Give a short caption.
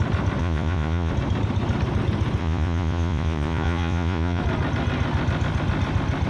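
Long-tail boat engine running steadily under way.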